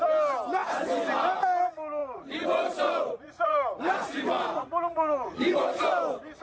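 A man shouting slogans in short phrases through a corded handheld loudhailer microphone, with a crowd of men around him shouting back.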